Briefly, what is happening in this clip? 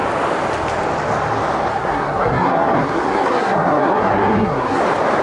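Yamaha F90 four-cylinder four-stroke outboard running in forward gear in a test tank, its propeller churning the water.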